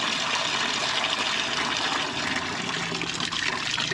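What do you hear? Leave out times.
Grey water gushing from a truck's waste-water drain onto the ground, let out by a newly fitted electric solenoid valve.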